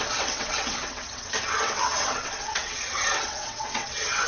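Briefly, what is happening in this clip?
A spatula stirring and scraping thick boiling sugar syrup in a metal kadai, with the syrup sizzling and bubbling as the ghee cooks in on its way to the golden toffee stage. A few sharp knocks of the utensil against the pan.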